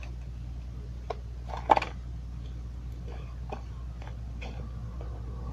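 Scattered light clicks and taps from handling a two-blade pocket knife and a small cardboard gift box, with one sharper click about two seconds in.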